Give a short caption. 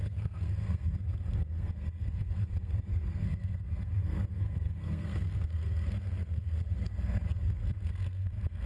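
Rally car's engine running hard at high revs, heard from inside the cabin at speed.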